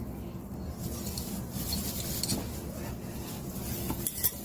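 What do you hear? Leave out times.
Light clinks and handling noise of a glass agar culture bottle and metal tools.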